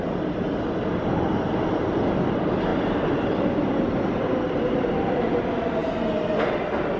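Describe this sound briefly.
R188 subway train on the 7 line pulling into an underground station, a steady rumble of wheels on rail that grows slightly louder as it approaches.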